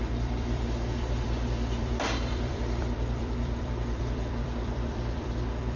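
A kitchen appliance's fan motor running with a steady electrical hum and whir. One sharp click about two seconds in.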